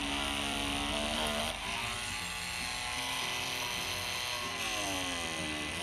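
Ingco CMLI2001 20V cordless oscillating multi-tool running as it cuts into a durian husk, a steady buzzing drone whose pitch dips and rises as the work goes on.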